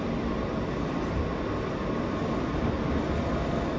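Steady rumble and running noise inside a New York City R160 subway car on the R line as it pulls into a station before the doors open, with a few faint steady tones.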